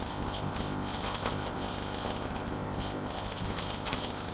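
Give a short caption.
Steady road and engine noise of a car driving through a road tunnel, heard from inside the cabin.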